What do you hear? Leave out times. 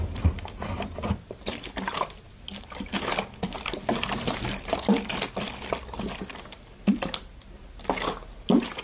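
Plastic water bottle, partly full, squeezed and handled close to the microphone: the thin plastic crackles and crinkles in many sharp, irregular clicks.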